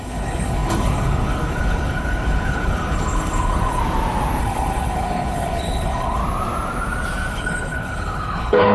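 Emergency-vehicle siren in a slow wail, heard distant over a low rumble of traffic: it rises, falls over several seconds, then rises again. Near the end a sustained piano chord comes in loudly and suddenly.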